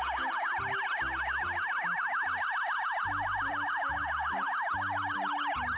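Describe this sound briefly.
Police car siren sounding in a fast yelp.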